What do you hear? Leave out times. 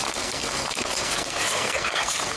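Wet squelching and clicking of bare hands kneading a chili-spice paste into raw pork ribs, a rapid, uneven run of sticky slaps and squishes.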